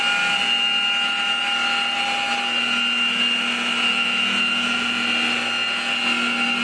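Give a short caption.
Variable-speed electric buffer running steadily with a motor whine as its pad polishes a car's painted hood to buff out a scratch.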